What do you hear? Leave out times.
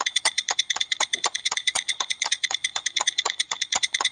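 A Huawei phone clock app's countdown timer ticking rapidly as it runs down.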